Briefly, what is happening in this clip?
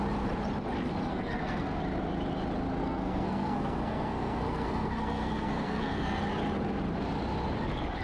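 Go-kart engine at full throttle, heard from onboard the kart. Its pitch climbs and falls again and again as it accelerates and brakes through the corners.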